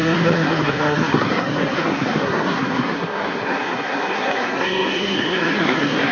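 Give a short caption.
Steady city street traffic noise from passing road vehicles.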